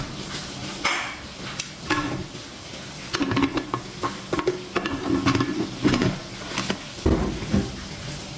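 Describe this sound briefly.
Aluminium pressure cooker being handled: irregular metallic clatter and scraping as the lid is fitted and locked into place by its handle.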